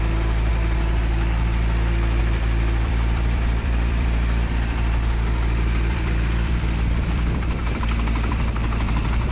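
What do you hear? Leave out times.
Kubota tractor's diesel engine running steadily while it powers a rotary bund former cutting a ridge through wet paddy-field mud.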